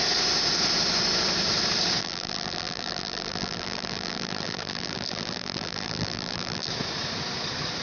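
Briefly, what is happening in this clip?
An engine idling steadily with a high hiss over it, fading gradually.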